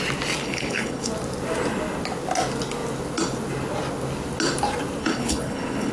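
Spoon scraping firm pâté out of a metal ration tin over a ceramic dish, with soft scraping broken by several sharp clinks of spoon against tin and dish.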